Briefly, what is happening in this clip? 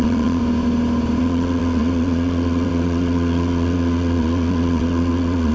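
Single-engine propeller plane's piston engine and propeller running steadily at cruise, heard from inside the cockpit as a loud, even hum that holds one pitch throughout.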